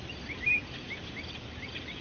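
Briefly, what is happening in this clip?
Birds chirping.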